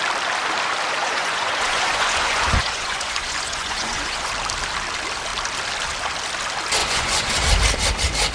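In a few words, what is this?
stream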